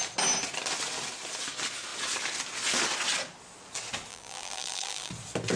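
Small pieces of crushed activated charcoal clicking and rattling in a sieve as they are handled, with rustling and a few sharp clicks.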